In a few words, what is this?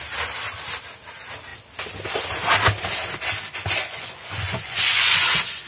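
wood stove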